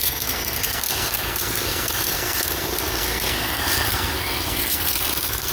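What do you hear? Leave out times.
Garden sprayer's wand misting cucumber leaves: a steady hiss with many small ticks and crackles, over a steady low rumble.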